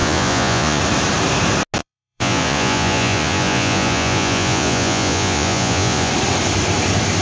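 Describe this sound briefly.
Ferry underway: the steady rumble of its engines mixed with the rush of the churning wake.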